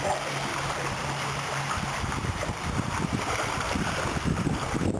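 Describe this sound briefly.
Swimmers splashing and stroking through the water of a swimming pool, over a steady rushing noise.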